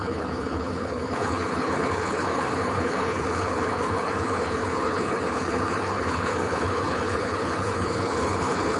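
Gas blowtorch flame burning steadily, a loud even rush of noise that gets louder about a second in and cuts off suddenly near the end.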